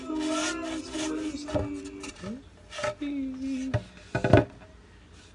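A painted wooden board knocking against a tabletop as it is lifted, tipped and set down: a few sharp wooden knocks, the loudest pair about four and a half seconds in.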